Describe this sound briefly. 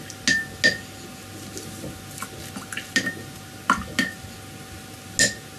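Paintbrush being rinsed in a glass water jar: about ten irregular, sharp clinks of the brush against the glass, several with a short ringing note.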